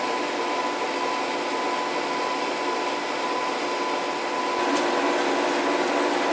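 Blower running on a freshly lit coal forge fire: a steady motor hum under a hiss of forced air and flame.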